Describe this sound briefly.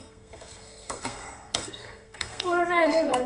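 Metal forks clinking and scraping on plates during eating, with several sharp clicks.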